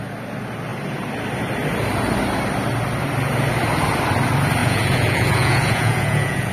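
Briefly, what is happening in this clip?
Cars and motorcycles passing along the road.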